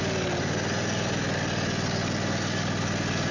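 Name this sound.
lawn tractor engine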